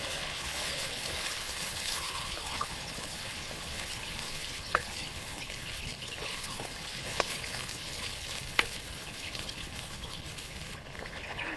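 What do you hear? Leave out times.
Food sizzling as it fries, with a few sharp clinks of a utensil.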